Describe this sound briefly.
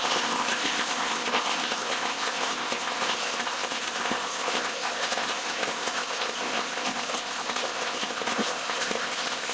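Steady rain falling on the leaves and flower clusters of garden shrubs: an even hiss of countless small drops.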